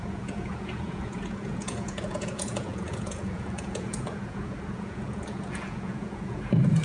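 Thick blended falsa juice poured from a blender jar through a metal mesh strainer into a plastic bowl, with scattered small clicks and ticks. A dull thump near the end.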